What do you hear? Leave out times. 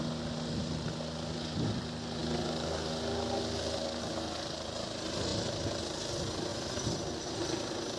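Bell 429 twin-turbine helicopter flying low past, a steady rotor and engine noise.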